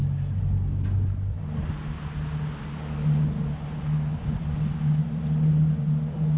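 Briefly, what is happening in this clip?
A small open fishing boat's engine running steadily under way, with water rushing along the hull.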